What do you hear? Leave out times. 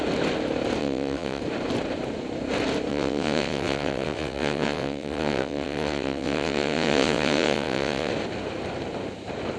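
Motorcycle engine running at road speed, its drone wavering up and down.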